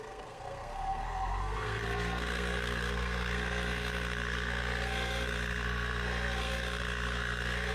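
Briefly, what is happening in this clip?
Bench grinder switched on.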